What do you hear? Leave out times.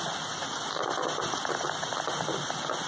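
Pet rat sniffing and nibbling at a hand held close to it.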